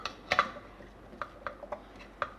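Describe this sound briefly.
Steel bowl knocking and clinking against a stainless steel mixer jar as chopped apple pieces are tipped in.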